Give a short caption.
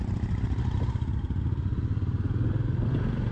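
Motorcycle engine running steadily under way, a continuous low drone with a few short rattly knocks mixed in.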